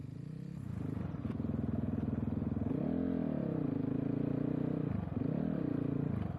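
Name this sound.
dirt bike engine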